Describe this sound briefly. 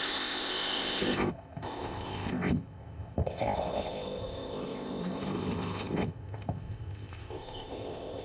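A power tool running in four separate runs, stopping and restarting between them. The first run is the longest and loudest and carries a steady high whine.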